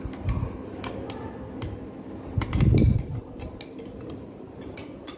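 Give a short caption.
A spoon stirring a lemon-mint drink in a glass jar mug, ticking and clinking irregularly against the glass.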